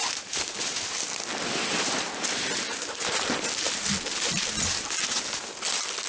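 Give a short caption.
Tarp fabric being handled and unfolded: continuous rustling of the sheet with many small sharp crackles, starting suddenly just after the opening.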